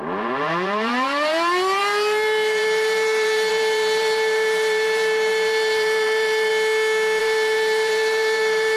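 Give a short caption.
E57 electric motor siren (400 V three-phase) starting up.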